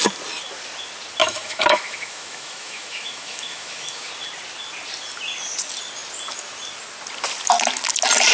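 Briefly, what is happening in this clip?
A knife cuts through limes on a wooden board with a few sharp taps.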